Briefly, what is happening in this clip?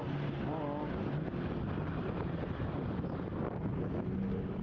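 Rally car engines running, a steady idle.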